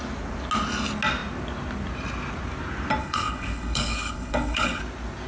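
Metal spoon stirring thick soup in a ceramic bowl, clinking against the bowl's side several times.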